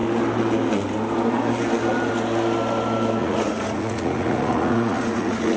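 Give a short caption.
Greenworks electric lawn mower running steadily with a hum and the whirr of its blade.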